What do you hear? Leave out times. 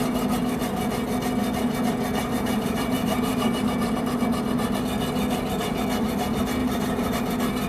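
Hand wire brush scrubbing back and forth over a fresh aluminum weld bead on a cast aluminum part, cleaning it between weld passes.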